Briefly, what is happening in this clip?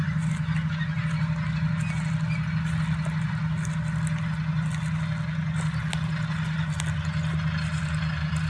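John Deere tractor's diesel engine running steadily under load while planting cotton, a low hum that slowly fades as the tractor pulls away across the field.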